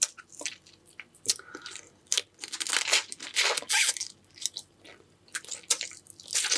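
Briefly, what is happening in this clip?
Close-up eating of a Cajun-sauce seafood boil.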